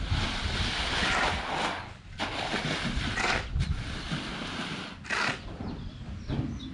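Wooden rake dragged through unhusked rice (palay) spread on a tarpaulin to dry, turning the grain: rasping strokes of sliding grain about every two seconds, with a few sharp clicks.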